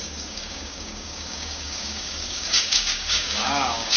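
Shower head running, a steady hiss of water spraying onto a tiled shower wall; in the last second or so the spray turns uneven and splashy.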